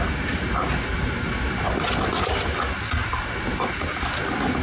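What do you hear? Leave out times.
A pet parrot inside a cardboard box, chewing and shredding the cardboard: faint scattered rustles, crinkles and sharp clicks.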